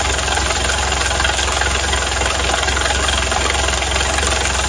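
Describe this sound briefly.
Outboard motor running at a steady idle out of the water while being flushed with fresh water from a hose, with the exhaust water spraying and splashing out of the propeller hub.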